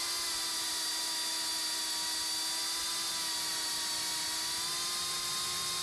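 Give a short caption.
GEPRC CineLog 35 cinewhoop drone's brushless motors and ducted propellers giving a steady whine of several close tones over a rushing hiss, the pitch holding nearly level in cruise flight.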